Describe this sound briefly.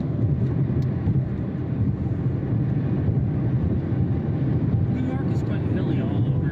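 Steady road noise inside a car cruising at highway speed: a low, continuous hum of tyres and engine heard from the cabin.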